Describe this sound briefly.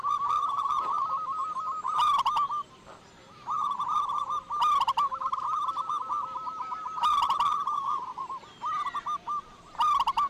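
Zebra dove cooing.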